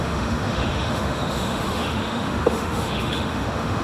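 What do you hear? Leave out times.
Steady hum of road traffic.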